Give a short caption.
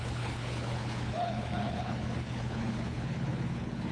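Steady low engine drone with churning, splashing water as a CTM landing craft manoeuvres into a ship's flooded well deck in rough water.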